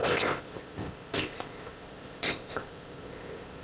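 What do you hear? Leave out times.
Metal clinks, clicks and knocks of a car alternator and small parts being handled on a workbench, with a few louder knocks as the alternator is picked up and set down.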